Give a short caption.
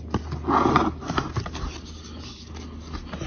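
Cardboard trading cards being slid and shuffled through the hands: light scrapes and small clicks as each card is moved to the back of the stack.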